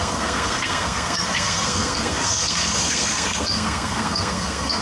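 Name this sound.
waterfowl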